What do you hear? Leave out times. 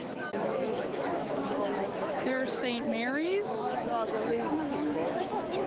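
Crowd chatter: many voices talking at once and overlapping, with a nearer voice standing out now and then.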